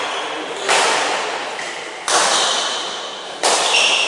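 Badminton racquet hitting a shuttlecock three times, about a second and a half apart, each sharp hit echoing through a large hall.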